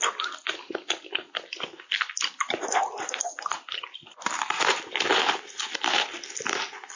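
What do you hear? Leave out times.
Close-miked crunching bites and chewing of a bundle of green-tea chocolate-coated biscuit sticks, with dense, irregular crisp snaps.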